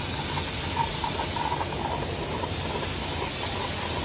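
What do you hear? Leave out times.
Electroslag welding running.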